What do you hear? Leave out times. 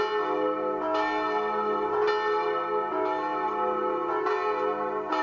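Swinging church bells, cast or recast by G. Pruneri of Grosio in 1901, ringing a peal. Several bells sound together in a quick, steady run of strokes that overlap and keep ringing on.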